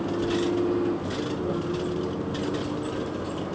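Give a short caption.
A New Flyer XN40 bus's Cummins Westport ISL-G natural-gas inline-six heard from the rear of the passenger cabin, revving up and easing off in three surges as the bus drives.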